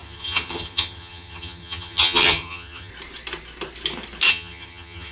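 Record changer of an Arvin portable record player cycling, with a series of mechanical clicks and clunks over a steady low hum as it drops a 78 onto the platter and swings the tone arm over. The loudest clunks come about two and a half seconds and four and a half seconds in.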